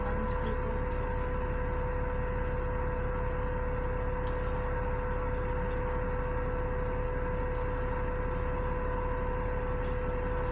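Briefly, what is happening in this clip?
Alexander Dennis Enviro400 double-decker bus standing with its engine idling, heard from inside the passenger cabin: a steady low rumble with a constant whine over it.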